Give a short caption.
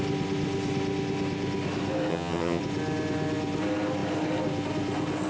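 Anderson Stratos Pro CNC router running, its right-angle aggregate head driving a profile cutter through a wooden door rail for a cope-and-stick joint: steady machine tones with the cutter's noise in the wood.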